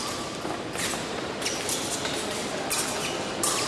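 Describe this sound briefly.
Épée fencing bout: steel blades clinking against each other and fencers' feet stamping on the piste, a steady run of clicks, thuds and short metallic pings that echo in a large hall.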